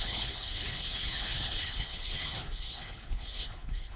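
Wind buffeting a small action camera's microphone: a steady rushing noise with a low rumble and a high hiss. The hiss drops away about two and a half seconds in, and a few soft knocks follow.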